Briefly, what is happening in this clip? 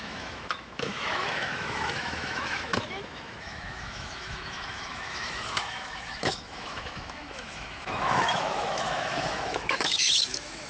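Stunt scooter wheels rolling across concrete skatepark surfaces, rising into two longer rolling swells, with several sharp clacks of the scooter knocking on the concrete.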